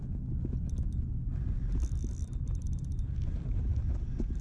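A spinning reel being cranked in against a hooked fish, giving several short bursts of rapid fine ticking, over a steady low rumble of wind on the microphone.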